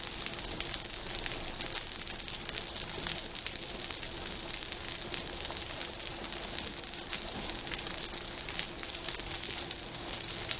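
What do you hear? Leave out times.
Heavy monsoon rain pouring down steadily: a dense, even hiss with the patter of countless individual drops.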